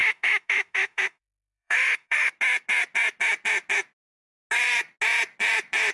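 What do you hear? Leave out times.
Duck calls played as a hunting lure.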